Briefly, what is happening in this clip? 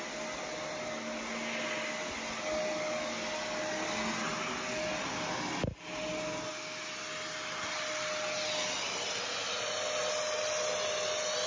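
Corded bagless upright vacuum cleaner running on carpet: a steady motor whine over the rush of suction.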